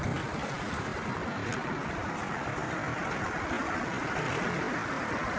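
Concrete mixer truck running at the pour, a steady noise without clear rhythm.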